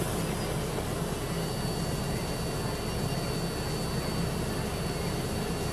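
Xiaomi Mi Drone 4K quadcopter's motors spinning its propellers at idle while it sits on the ground, armed for takeoff: a steady hum, with a thin high whine joining about one and a half seconds in.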